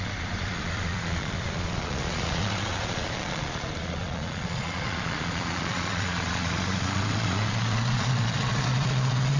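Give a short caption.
Diesel tractor engine working hard under heavy load as it drags a weight-transfer pulling sled.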